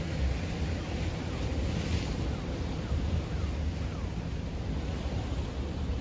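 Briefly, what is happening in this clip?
Sea surf washing against the concrete blocks of a breakwater, with wind rumbling on the microphone.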